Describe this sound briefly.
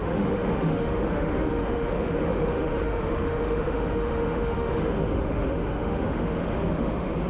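Old-type metro train running through the tunnel, heard from inside a carriage.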